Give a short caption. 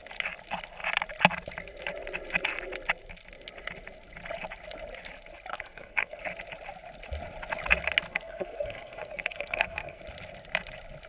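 Underwater sound picked up by a camera held below the surface: water moving and bubbling in recurring swells, with many sharp clicks scattered throughout.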